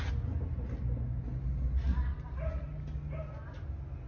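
Short, indistinct voice sounds about two seconds in and again about a second later, over a steady low rumble.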